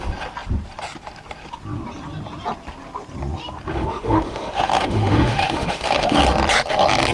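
Piglets grunting close to the microphone, with straw rustling and knocks as they nose and bump the camera. The sounds get busier and louder in the second half, with sharp knocks near the end.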